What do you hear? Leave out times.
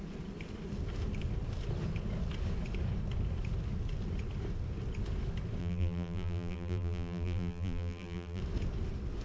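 Strong wind buffeting a GoPro 10's microphone while cycling, a steady heavy low rumble that the camera's wind-noise suppression does not take out, with faint light ticking over it.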